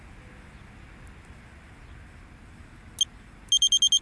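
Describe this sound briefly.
Small FPV quadcopter resting on the ground.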